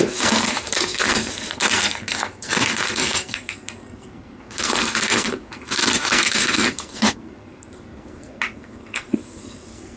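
Plastic wrapping crinkling and rustling in two long bursts as items are pulled out of it, then a few light clicks of hard plastic being handled.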